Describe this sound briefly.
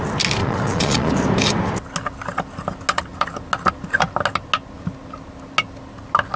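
Metal spoon stirring dill yogurt sauce in a glass mason jar, clinking against the glass again and again at an uneven pace.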